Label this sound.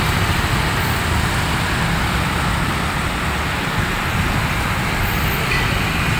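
motorcycle traffic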